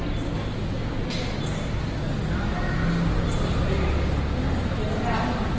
Houli Station, Taichung City - In the station hall
In the station hall
Taichung City, Taiwan